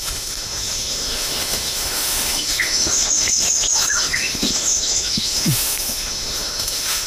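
Small birds calling faintly, with a quick run of high chirps about two and a half seconds in, over a steady high-pitched drone of insects.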